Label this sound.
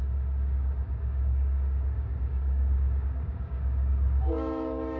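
diesel locomotive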